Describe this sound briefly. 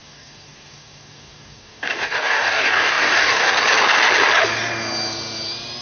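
Electric motor and spinning propeller of a Tower Hobbies Cessna 400 RC model plane running a 3-cell power system, landing on a paved runway.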